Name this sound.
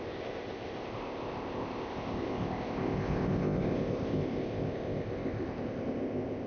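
ocean surf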